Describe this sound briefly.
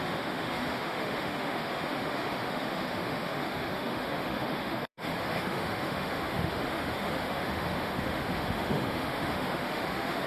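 Whitewater river rapids rushing steadily, a constant wash of churning water.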